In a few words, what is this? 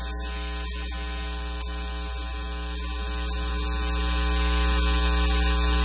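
mains hum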